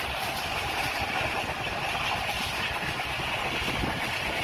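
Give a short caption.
Passenger train running at speed, heard from inside the carriage: a steady running rumble.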